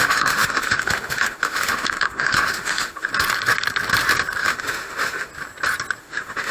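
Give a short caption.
Wire-mesh crab trap knocking and rattling as it is hauled up onto a pier, picked up by a camera strapped to the trap: a steady rushing noise with many sharp knocks and clicks.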